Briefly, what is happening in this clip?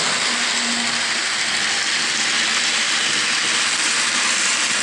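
N scale model trains running on the layout track: a steady whirring hiss of small motors and wheels, getting louder and softer as the locomotives pass.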